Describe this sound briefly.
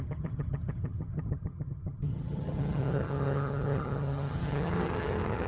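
Tuned Volkswagen Golf R (Mk7) turbocharged 2.0-litre four-cylinder accelerating hard, the revs climbing, holding and dropping at gear changes.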